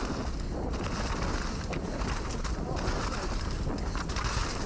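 Mountain bike descending a rough dirt trail at speed: wind rushes over the microphone and the tyres rumble on the dirt, with a constant clatter of small knocks and rattles from the bike.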